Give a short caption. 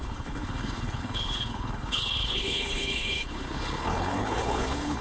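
Jawa Perak motorcycle's single-cylinder engine running.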